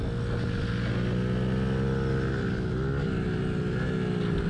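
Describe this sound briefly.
50cc mini-motorcycle engine running hard at racing pace, its revs rising and falling through the corners.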